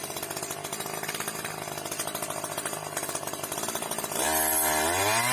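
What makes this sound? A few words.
brushcutter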